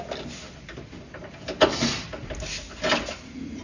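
Screwdriver clicking and scraping as the screws holding the PCB in an inverter split AC's outdoor unit are undone, with two sharper clicks near the middle and about three seconds in.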